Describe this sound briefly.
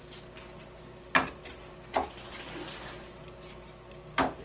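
Pine bee-frame parts knocking and clicking against each other and the bench as side bars are handled and fitted onto top bars: about seven sharp, uneven wooden taps over a faint steady hum.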